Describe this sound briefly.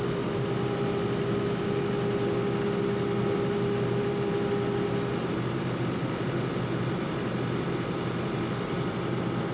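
Kubota SVL97-2 compact track loader's diesel engine running steadily while it lifts a pallet off a flatbed truck with its forks.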